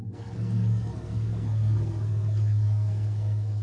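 A steady low hum with a few faint overtones, growing slightly louder about a second in.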